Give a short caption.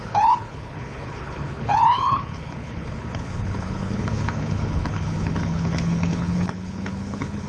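Police siren giving a series of short rising whoops in bursts, some quick and close together and one longer, over steady wind and road rumble from a moving motorcycle.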